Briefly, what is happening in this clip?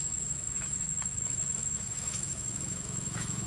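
Outdoor ambience: a steady high-pitched insect drone over a low rumble, with a few scattered faint clicks.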